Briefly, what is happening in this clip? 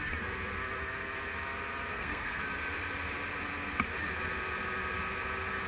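Yamaha Blaster 200 quad's two-stroke single-cylinder engine running under way, its pitch climbing and stepping through gear changes.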